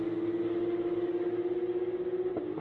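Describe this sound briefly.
Porsche 911 GT3 Cup (992) race car's 4.0-litre flat-six engine running at full throttle, its pitch climbing steadily.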